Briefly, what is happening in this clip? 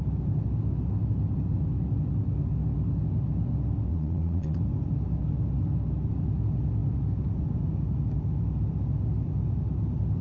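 Steady low rumble of an Airbus A350-1000's Rolls-Royce Trent XWB engines and rushing air, heard inside the cabin during the climb after takeoff.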